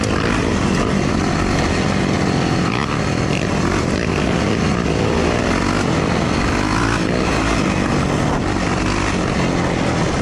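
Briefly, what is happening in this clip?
Yamaha YFZ450R quad's single-cylinder four-stroke engine running hard, its pitch rising and falling as the throttle is worked, heard close up from a camera mounted on the machine.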